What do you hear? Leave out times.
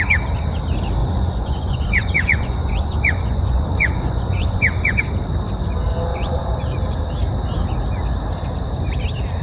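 Outdoor bush ambience.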